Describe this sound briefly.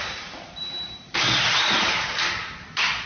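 Cordless drill-driver with a mixing paddle stirring wallpaper paste in a plastic bucket of water, run in three short bursts with pauses between, as the dry paste flakes are poured in and mixed.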